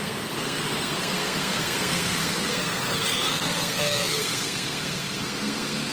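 Steady rumble and hiss of road traffic, with no single event standing out.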